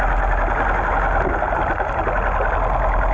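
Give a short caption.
Steady, muffled rushing and gurgling of water heard underwater through a GoPro's waterproof housing while snorkeling, with a low rumble beneath.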